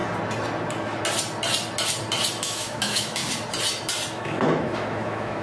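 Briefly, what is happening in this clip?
A kitchen knife being sharpened.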